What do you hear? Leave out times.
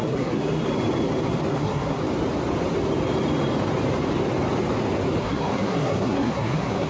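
Railway station ambience: a quieter, even background.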